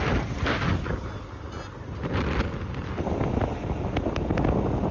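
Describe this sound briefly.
Motorcycle riding along a road.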